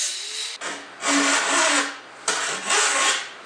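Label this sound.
metal file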